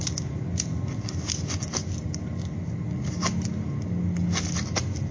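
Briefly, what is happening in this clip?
Plastic drinking straws being handled and bent into shape, giving scattered small clicks and crackles.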